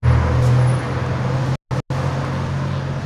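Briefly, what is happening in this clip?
Steady low engine hum and road traffic noise.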